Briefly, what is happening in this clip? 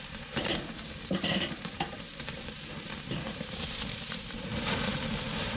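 Goat T-bone steaks searing on a Weber kettle grill: a steady sizzle broken by irregular sharp pops and crackles. This is the final quick sear after the meat was brought up to 120.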